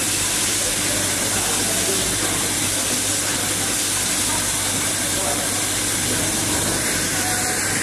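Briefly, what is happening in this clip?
Automatic laser welding machine welding a stainless pillow-plate heat exchanger seam: a steady hiss over a constant low electrical hum.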